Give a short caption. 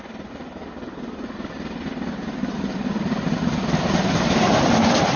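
LMS Black 5 two-cylinder 4-6-0 steam locomotive approaching at speed and running past.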